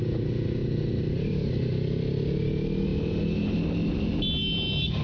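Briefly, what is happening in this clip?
Sport motorcycle engine running steadily at low road speed, riding behind a truck.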